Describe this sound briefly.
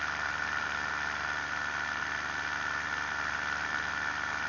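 Challenger II ultralight's engine and propeller running steadily in flight, with rushing air.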